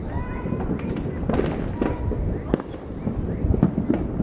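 New Year's fireworks going off: a string of sharp bangs and crackles, about two a second.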